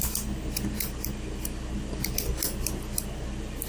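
A run of about a dozen light, separate clicks of keys being pressed, as an inverse tangent of 312 over 168 is punched into a calculator.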